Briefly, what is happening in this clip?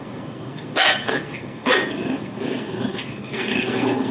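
Two Yorkshire terriers play-fighting, growling and barking in short bursts one after another.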